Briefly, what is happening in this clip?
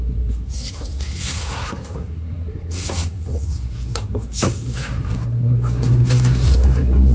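Stiff paper diary refill pages being handled and leafed through.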